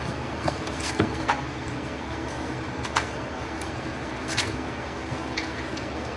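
Steady low room hum with about half a dozen soft clicks and rustles scattered through it, from a Boston Terrier mother nosing about among her newborn puppies and the towel in a whelping box.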